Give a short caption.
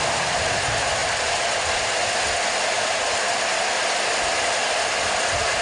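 A packed college football stadium crowd making a loud, steady din of cheering mixed with the clatter of many cowbells.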